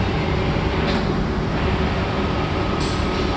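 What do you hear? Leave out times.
Steady rumble and hum inside an SMRT C151C train car.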